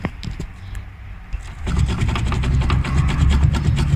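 Fiat Croma steering rack knocking as its tie rod is rocked back and forth by hand: a few loose metallic knocks, then from about two seconds in a faster, louder clatter. It is the sign of heavy play in a badly worn rack, play along the whole rack that the mechanic puts down to the rack slipper.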